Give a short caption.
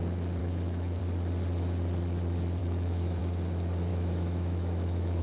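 Embraer EMB-120 Brasilia's Pratt & Whitney Canada PW118 turboprop and four-blade propeller running steadily, heard from inside the cabin while the airliner moves on the ground.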